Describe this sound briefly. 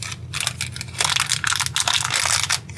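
Thin metallized plastic pouch crinkling and tearing as it is ripped open and the part pulled out.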